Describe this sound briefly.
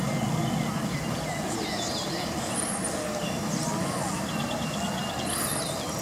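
Outdoor ambience: a steady low hum.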